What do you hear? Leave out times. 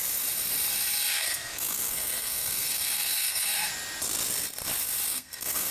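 Bowl gouge cutting into a honey locust burl bowl spinning on a wood lathe.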